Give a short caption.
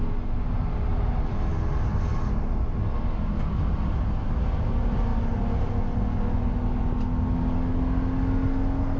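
BMW E36 M3 inline-six engine heard from inside the cabin at full throttle on track.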